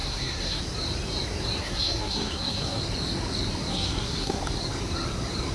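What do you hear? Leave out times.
Crickets chirping in a steady, fast, high-pitched pulsing trill over a low background hiss.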